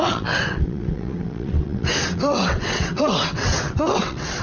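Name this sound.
woman gasping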